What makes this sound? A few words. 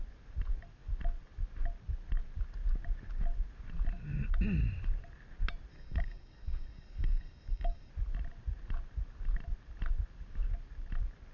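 footsteps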